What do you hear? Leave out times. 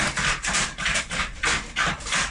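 Irish Wolfhounds licking soft-serve ice cream from a cone.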